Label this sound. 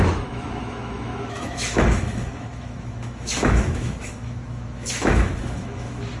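banging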